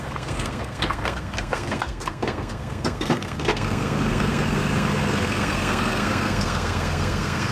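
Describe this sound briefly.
GMC pickup truck's engine running at low speed with a steady low hum, slowly towing a travel trailer past.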